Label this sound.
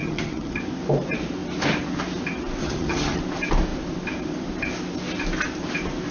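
clock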